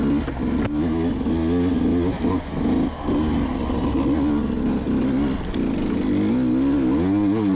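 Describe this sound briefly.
Sherco 125 enduro bike's engine revving up and down continuously as it is ridden on a rough trail.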